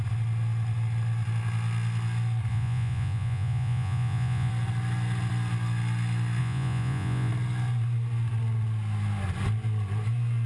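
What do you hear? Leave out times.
Suzuki SV650's V-twin engine running hard at speed, heard from a camera mounted on the bike.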